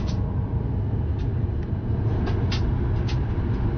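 Steady low rumble inside a Boeing 737 MAX 8's cabin at the gate, from the aircraft's air and ventilation systems, with several light clicks and taps over it.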